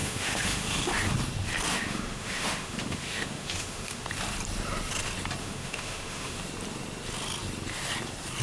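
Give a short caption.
Cat purring steadily while being brushed.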